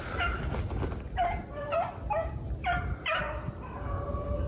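Beagle hounds baying faintly while running a rabbit: a string of short, pitch-bending yelps, then a longer drawn-out bawl near the end.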